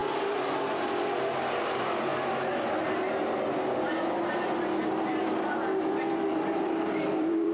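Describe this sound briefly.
A pack of Super Stock dirt-track race cars with V8 engines running laps together in a loud, continuous drone. Several engine notes overlap, their pitch rising and falling as the cars go through the turns.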